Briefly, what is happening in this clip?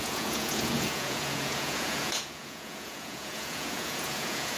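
Chopped garlic sizzling in hot canola oil in a metal wok, with a steady hiss.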